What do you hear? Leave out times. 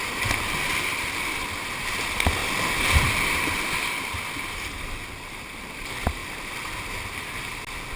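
Whitewater rapids rushing around a kayak, with paddle strokes splashing.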